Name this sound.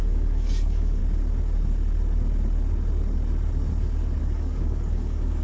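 car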